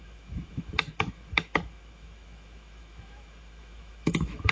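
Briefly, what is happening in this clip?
Computer keyboard and mouse clicking in four quick bursts of several sharp clicks each, with short pauses between.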